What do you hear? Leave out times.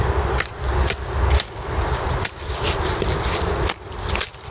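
Batoning.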